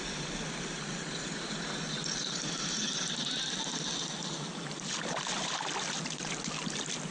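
Water splashing as a hooked smallmouth bass is drawn to the surface and landed by hand, with a cluster of splashes about five seconds in and another near the end.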